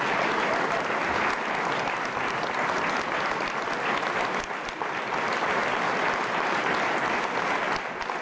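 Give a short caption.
Audience applauding: dense, continuous clapping from a concert crowd as the performers take their bow.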